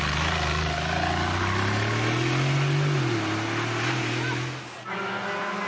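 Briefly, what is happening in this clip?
Engine of a lifted Mercedes G-Class off-roader pulling hard past close by and drawing away uphill.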